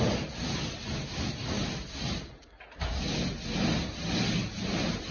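Paint roller on an extension pole rolling wet paint over a drywall wall in repeated up-and-down strokes, a rhythmic rubbing, sticky swish. It breaks off briefly about halfway through, then carries on.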